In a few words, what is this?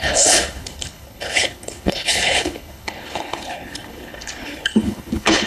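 eating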